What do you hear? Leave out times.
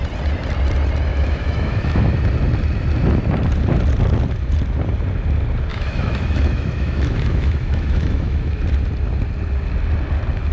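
Dualtron Raptor 2 electric scooter riding on a paved path: heavy wind noise on the low-mounted camera's microphone over a steady tyre rumble on the asphalt.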